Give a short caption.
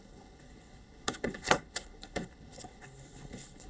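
Paper and stationery being handled on a wooden desk: paper rustling and crinkling, with scattered light clicks and taps.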